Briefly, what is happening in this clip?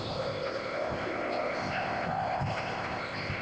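Basketball game in a large echoing gym: a ball bouncing on the hardwood court, sneakers squeaking a few times, and players and spectators calling out throughout.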